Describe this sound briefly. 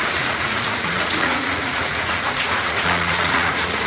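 Steady rain falling on a corrugated tin roof: a dense, even hiss of drops with no let-up.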